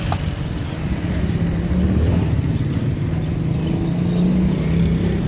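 Steady low engine hum and rumble over general outdoor background noise.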